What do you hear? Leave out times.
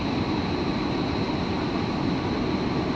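Steady rumble and rushing hiss of cooling tower fans and chiller plant machinery, with a faint steady high whine.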